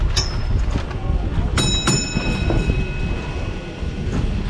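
Sharp metallic clangs over a steady low rumble on a tram's roof. There is one strike about half a second in, then two quick strikes about two seconds in whose ringing tones hang on for over a second.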